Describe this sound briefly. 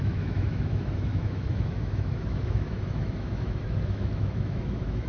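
Steady low rumble of a vehicle's engine and tyres on the road, heard from inside the cabin while driving.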